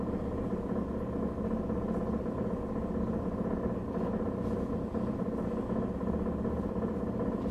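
A steady mechanical hum with several fixed tones over a low rumble, unchanging throughout, with one sharp click just after the start.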